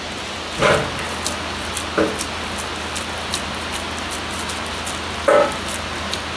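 Hands squeezing and shaping minced-meat seekh kebab onto a flat metal skewer: soft squishing and small clicks, with four short louder knocks or handling sounds, the loudest about five and a half seconds in.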